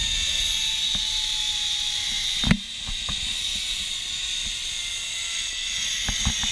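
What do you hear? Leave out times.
Zipline trolley pulleys running along the steel cable: a steady whirring hiss with faint whines that slowly fall in pitch.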